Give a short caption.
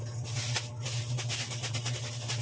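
Plastic wrapper rustling and dry miswa noodles crackling as they are broken by hand into a pot of simmering broth, in uneven bursts, over a steady low hum.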